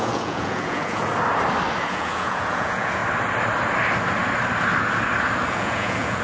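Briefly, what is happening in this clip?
Road traffic on a highway: a steady rush of engine and tyre noise with a low hum underneath.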